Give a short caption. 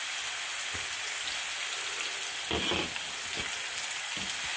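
Chopped onions, carrots and celery sizzling steadily in hot vegetable oil in a large pan, with a few light knocks against the pan as they are added and stirred.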